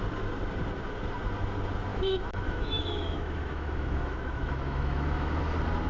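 Superbike engine running at low speed in traffic, with a single short horn beep about two seconds in; the engine note grows stronger about four and a half seconds in.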